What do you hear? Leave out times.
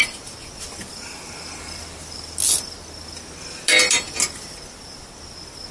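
Hand tools clinking and ticking on a motorcycle's exhaust hanger bracket as a 12 mm nut is threaded onto its bolt and turned with a wrench. A few isolated clicks come first.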